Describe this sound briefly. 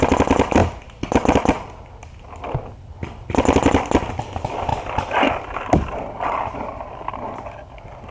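Proto Rail electropneumatic paintball marker firing rapid strings of shots in several bursts.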